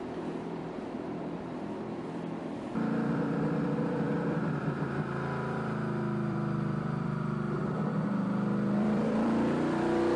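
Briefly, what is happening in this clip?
Turbocharged Ford GT V8 on a chassis dyno.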